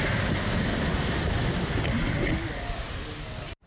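Shallow seawater sloshing and splashing close to the microphone as someone wades, mixed with wind rumble on the mic. It cuts out for an instant near the end.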